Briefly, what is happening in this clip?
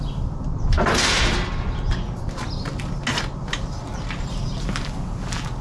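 Scattered light clicks and knocks of hands working at a dune buggy's rear tire.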